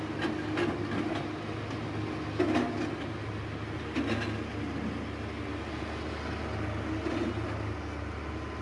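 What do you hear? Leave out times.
Diesel engine of a Caterpillar motor grader running steadily close by as its blade pushes dirt and rocks.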